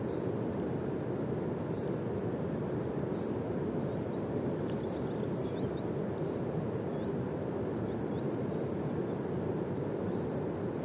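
Steady outdoor rushing background noise, with faint high bird chirps repeating every second or so and a few quick rising chirps in the middle.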